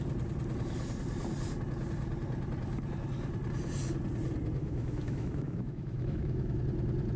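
Outboard motor running steadily as it pushes a small aluminium boat at trolling speed, with a slight dip in level about five and a half seconds in.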